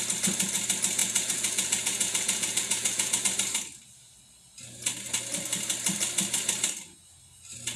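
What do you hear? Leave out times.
1957 Atlas straight-stitch sewing machine stitching through linen, its motor running with a fast, even needle rhythm.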